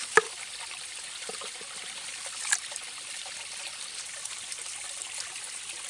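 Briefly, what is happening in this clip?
A stream running steadily, with a few sharp clicks from hands at work.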